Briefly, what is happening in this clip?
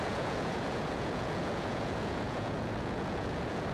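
Steady rushing noise of a small high-wing light airplane in flight, its engine and the airflow blended into one even sound with no distinct beat.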